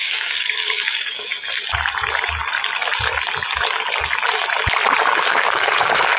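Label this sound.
simmering curry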